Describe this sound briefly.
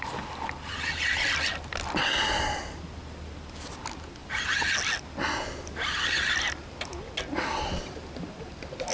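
Spinning reel and line under load from a hooked salmon: irregular scraping, rasping bursts of the reel's drag and retrieve.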